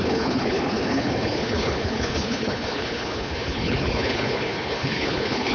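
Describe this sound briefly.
A WAP-7 electric locomotive hauling an express passenger train passes close by at speed.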